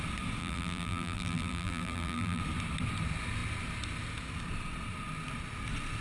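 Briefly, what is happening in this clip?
Motorcycle engine running steadily at cruising speed, with wind and road noise, as heard from the rider's camera.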